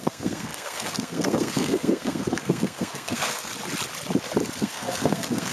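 Water rushing and splashing between the hull and outrigger float of a Hobie Tandem Island sailing trimaran under way, in irregular surges, with wind buffeting the microphone.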